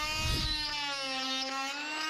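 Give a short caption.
Wesco oscillating multi-tool with a square plunge blade running as it undercuts a wooden door jamb.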